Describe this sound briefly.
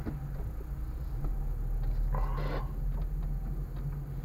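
Car cabin sound while driving slowly: a steady low engine and road rumble.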